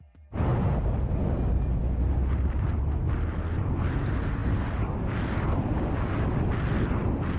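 A car driving on a road: loud steady rumble of road and wind noise that cuts in suddenly about half a second in.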